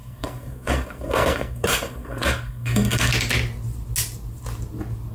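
Hands handling Australian polymer banknotes and a clear plastic binder pocket, making an irregular run of sharp clicks and crinkles.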